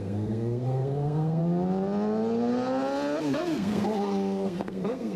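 A motor vehicle's engine revving, its pitch rising steadily for about three seconds, then dipping and recovering twice before holding steady.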